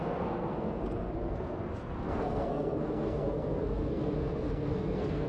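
A motor runs steadily, a loud engine drone holding a few even pitches over a low rumble.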